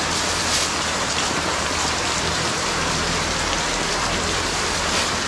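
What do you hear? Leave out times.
Steady rain falling, a constant hiss of drops.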